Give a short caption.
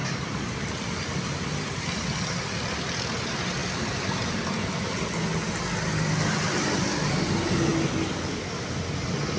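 Busy city street traffic: cars and motorcycles running past, a steady mix of engine and tyre noise.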